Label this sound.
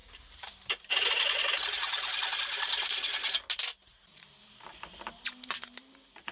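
power tool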